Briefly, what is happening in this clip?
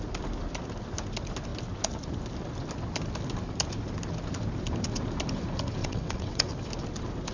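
Typing on a low-profile keyboard: quick, irregular key clicks with a few louder taps, over a steady hiss of light rain ambience.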